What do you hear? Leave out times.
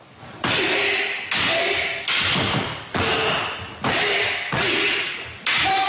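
Wooden staff (bo) and wooden sword clashing in a bojutsu kata.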